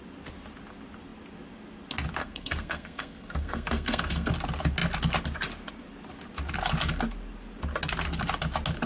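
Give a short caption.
Computer keyboard being typed on in quick runs of key clicks, broken by short pauses.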